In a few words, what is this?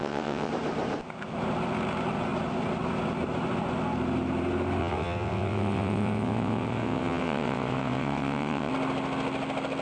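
helicopter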